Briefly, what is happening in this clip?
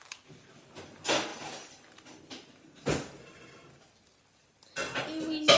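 Paper towel being crumpled and rustled in the hands around broken eggshells, in a few short crinkling bursts.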